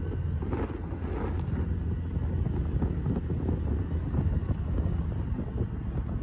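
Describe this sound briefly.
Motorcycle riding in city traffic: a steady engine rumble with wind on the microphone.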